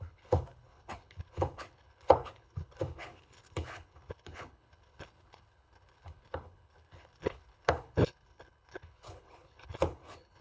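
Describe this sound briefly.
Kitchen knife cutting vegetables into strips on a plastic cutting board.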